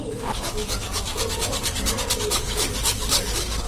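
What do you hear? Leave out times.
Plastic measuring spoon scraping cocoa powder through a mesh sieve, sifting out lumps.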